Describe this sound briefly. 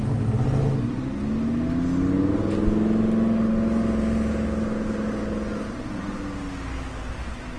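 A car engine running over a low rumble.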